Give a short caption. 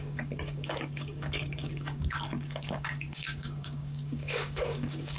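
Close-miked biting and chewing of a strawberry-topped chocolate doughnut: irregular short wet mouth clicks and smacks throughout. A steady low hum runs underneath.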